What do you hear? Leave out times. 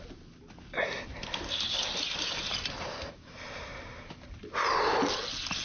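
An angler's breathing and puffs while fighting a hooked tuna on a fly rod.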